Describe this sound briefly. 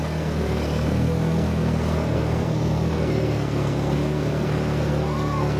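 Quad bike (ATV) engines running steadily as the bikes drive through a shallow stream.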